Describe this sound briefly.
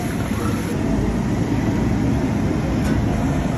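Chicken pieces deep-frying in a large karahi of hot oil: a loud, steady sizzle and bubbling, with a low rumble underneath.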